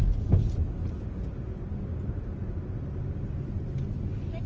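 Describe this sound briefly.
Car driving on a winding road, heard from inside the cabin: a steady low rumble of engine and tyres.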